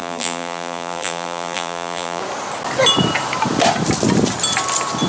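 Two small dogs scampering across a lawn, heard as scuffling and rustling from about two and a half seconds in, with a sharp clink about three and a half seconds in. Faint chime-like ringing runs underneath.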